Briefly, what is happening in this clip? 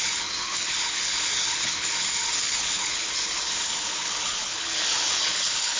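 Cordless drill spinning a wire wheel brush against grimy, crusted material to scour it clean. There is a steady, slightly wavering motor whine over the scratchy hiss of the wires.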